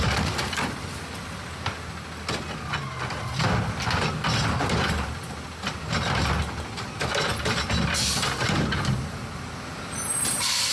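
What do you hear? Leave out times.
Autocar Xpeditor refuse truck with a Curotto-Can carry can working carts: the engine runs under repeated knocks and bangs as carts are lifted and tipped.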